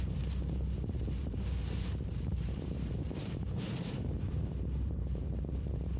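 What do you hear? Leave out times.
Storm wind buffeting the microphone in a moving car on a wet road: a steady low rumble, with hissing swells of wind and rain now and then.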